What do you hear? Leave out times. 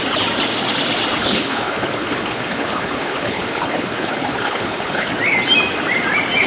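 Steady trickle of running stream water, with a few short high bird chirps now and then.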